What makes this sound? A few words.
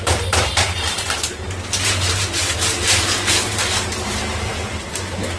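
knocking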